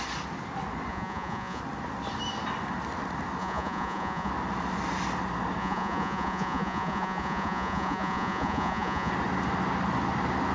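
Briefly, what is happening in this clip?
Diesel locomotives of a CN freight train approaching and passing close by. The engines and rolling train grow steadily louder as the locomotives draw level.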